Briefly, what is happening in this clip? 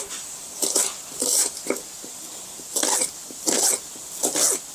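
Kitchen knife slicing an onion on a cutting board.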